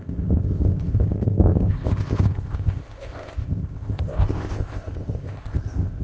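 Wind buffeting the microphone on open moorland, a heavy, uneven low rumble, with faint voices in the distance now and then.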